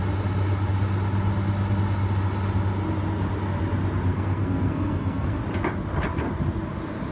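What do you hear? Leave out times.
Komatsu PC200 hydraulic excavator's diesel engine running steadily as it digs, its pitch shifting slightly with the hydraulic work.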